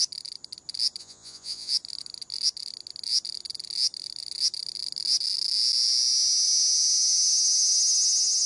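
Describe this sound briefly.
Large brown cicada (abura-zemi, Graptopsaltria nigrofuscata) singing.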